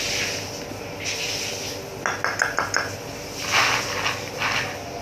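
Husky puppy lapping water from a plastic container, in soft wet patches. About two seconds in, a quick run of five light, ringing clinks, the loudest sound.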